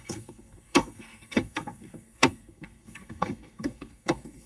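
Irregular plastic clicks and knocks from handling a handheld diagnostic scan tool while tugging a stiff plug out of it, the two loudest knocks about a second and about two and a half seconds in.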